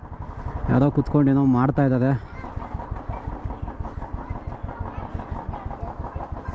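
Motorcycle engine running at low speed during a slow ride, with a steady, evenly pulsing low note. A man's voice is heard briefly near the start.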